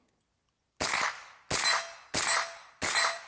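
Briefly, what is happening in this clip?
Wilson Combat AR9-G 9mm carbine firing semi-automatically.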